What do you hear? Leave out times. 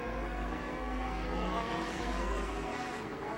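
Several race truck engines running at once, heard faintly, their overlapping pitches rising and falling as they circle the track.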